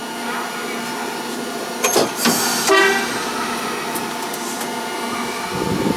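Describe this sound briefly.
Fukui Railway 770-series tram running slowly on street track, heard from behind the driver.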